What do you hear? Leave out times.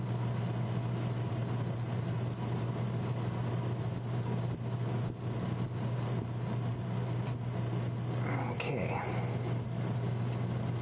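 Steady low hum with an even background hiss, with a few faint clicks as a metal vernier caliper is handled.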